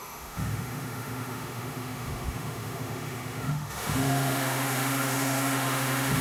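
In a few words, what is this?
milling machine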